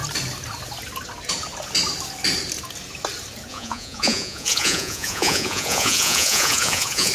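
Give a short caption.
Water sloshing and trickling in a shallow tarp-lined tank as hands pull a wet cast net off large fish.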